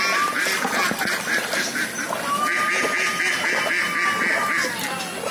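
A duck quacking in two fast runs of about five quacks a second, a short run at the start and a longer one about halfway through.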